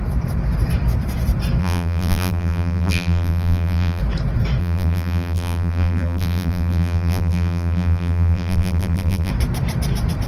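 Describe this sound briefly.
Graphite pencil scratching on sketchbook paper in short, quick strokes as lines are sketched, over a steady low room hum.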